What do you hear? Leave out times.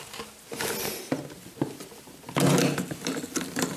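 Hands fitting plastic parts on a BIG Bobby-Car Next ride-on toy: soft rustling and a few light clicks.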